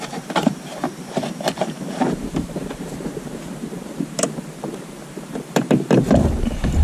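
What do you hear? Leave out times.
Plastic dashboard and steering-column trim of a Mitsubishi L300 van being handled and pried with a screwdriver: scattered light clicks and knocks.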